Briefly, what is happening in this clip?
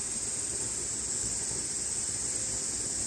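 Steady, high-pitched insect chorus.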